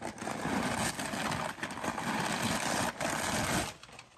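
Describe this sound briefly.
Handling noise from a full-grain pebbled leather tote backpack.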